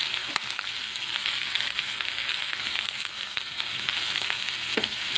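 Boiled elephant foot yam cubes and onion frying in hot oil in a kadai: a steady sizzle with a few faint crackles.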